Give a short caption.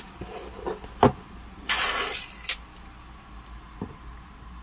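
Scattered small clicks, taps and knocks of a precision screwdriver working tiny screws out of a plastic security-camera housing while the parts are handled.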